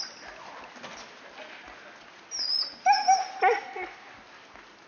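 Puppy whining and yipping in excitement while trotting on a lead: a few thin, high squeaks, then about three seconds in a quick burst of short whines and yips, the loudest sound.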